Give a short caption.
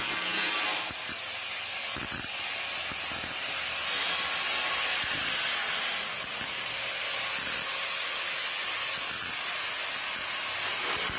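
Bodywork on a Volkswagen Beetle shell: a welder sizzling over a power tool, likely a grinder, whose whine sags and rises under load, with short breaks a few times.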